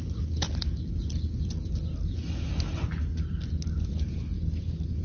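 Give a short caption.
Hands breaking apart a grilled crab, the shell and legs giving scattered sharp cracks and crackles.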